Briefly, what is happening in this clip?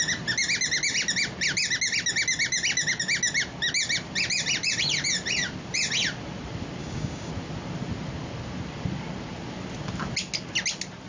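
A small bird chirping.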